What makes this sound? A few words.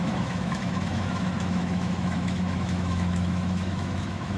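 combine harvester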